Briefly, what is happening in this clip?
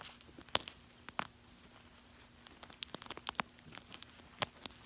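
Gift wrapping paper crinkling and rustling in scattered short bursts, with a few sharper clicks and taps, as a cat paws and noses at it beside the phone.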